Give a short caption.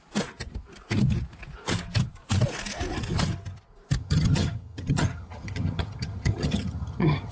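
Framing nailer driving nails through OSB roof sheathing into the trusses: a quick, irregular run of sharp shots, several close together in pairs.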